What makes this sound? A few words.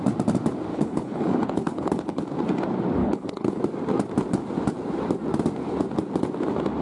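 fireworks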